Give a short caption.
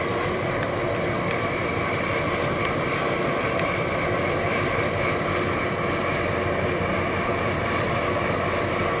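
Steady mechanical drone of a passing large container ship and its tugboat, their engines and machinery running.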